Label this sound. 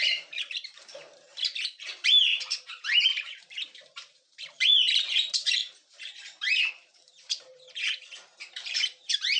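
budgerigar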